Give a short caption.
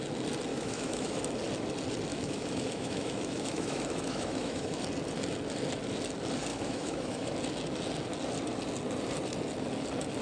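Model goods train running along the layout track: a steady rolling rumble of wheels on rails heard from on board the moving train, with faint scattered ticks.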